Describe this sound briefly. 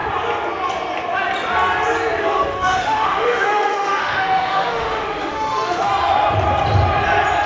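A basketball dribbled on a hardwood gym floor during live play, low thuds under constant voices of players and spectators in a large hall.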